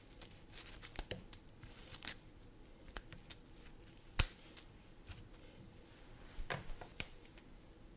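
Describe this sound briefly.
Fresh mint and parsley leaves being plucked from their stems by hand: irregular small, crisp snaps and soft tearing, some snaps sharper than others.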